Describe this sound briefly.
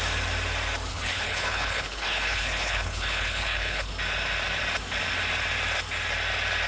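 A diesel commuter-rail locomotive running as the train departs.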